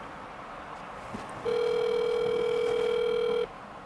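Ringback tone from a smartphone on speakerphone, as an outgoing call rings at the other end: one steady two-second ring starting about a middle of the way through, over the quiet hum of a car cabin.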